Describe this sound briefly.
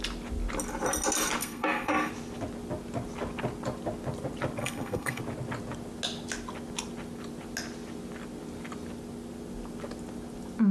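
Close-up eating sounds: chewing, with chopsticks and utensils clicking against paper cups and a glass kimchi jar.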